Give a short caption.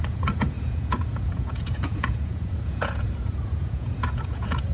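Irregular small clicks and taps from the plastic housing of a ToolKitRC M4Q charger and a small hand tool being worked as the case is fitted back together, over a steady low hum.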